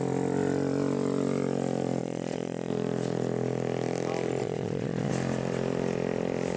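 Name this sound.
bus engine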